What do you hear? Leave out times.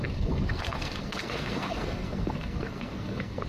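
Heavy rain.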